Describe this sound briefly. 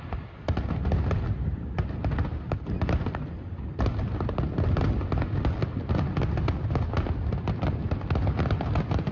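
Aerial fireworks display going off.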